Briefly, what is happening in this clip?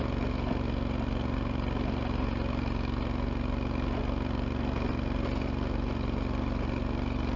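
Ariens Grand Sierra riding tractor's engine running steadily while the tractor plows snow with a front blade.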